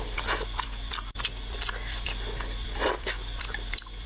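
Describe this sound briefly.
Close-up mouth sounds of eating rice noodles: wet chewing clicks.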